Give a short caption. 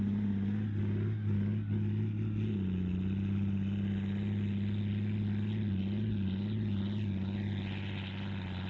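John Deere 4240's turbocharged six-cylinder diesel running hard under heavy load while pulling a four-furrow plough, a steady deep drone whose pitch wavers slightly as the load changes.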